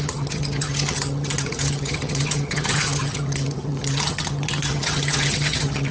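Puppies chewing and pawing at a soft fabric activity cube toy, its crinkly material rustling and crackling irregularly, over a steady low hum.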